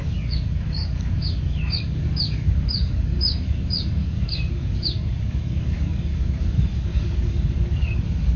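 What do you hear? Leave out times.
A bird calling.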